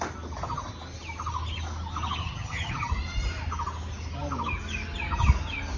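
Birds calling: one bird repeats a short call over and over, about every half second, while other chirps rise and fall above it. Under them runs a steady low rumble, with a single thump about five seconds in.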